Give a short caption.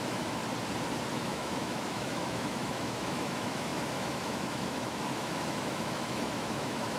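Darnley Cascade, a broad, low waterfall, spilling over a rock ledge: a steady, even rush of falling water.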